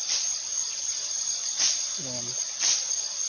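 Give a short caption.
Steady, high-pitched insect chorus, pulsing slightly, with several sharp clicks at irregular intervals.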